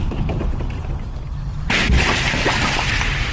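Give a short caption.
Water splashing: a run of irregular sharp splashes and drips.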